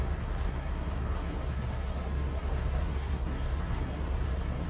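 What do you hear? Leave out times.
Steady helicopter cabin noise in level flight: a deep, unbroken drone of rotor and engine with a thin steady whine over it, heard from inside the cabin.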